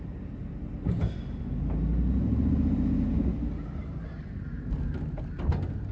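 Pickup truck engine pulling a horse trailer loaded with a cow over soft, muddy ground, rising in revs under load about two seconds in and easing off again. Several sharp knocks and rattles from the trailer punctuate it.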